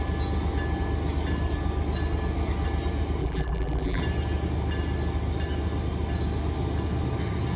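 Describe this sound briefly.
Union Pacific diesel locomotives running close by: a steady, deep engine rumble.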